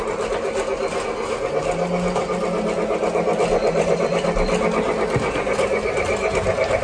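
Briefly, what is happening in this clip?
Polar Express toy train running around its track, its motor and wheels making a steady, evenly pulsing clatter.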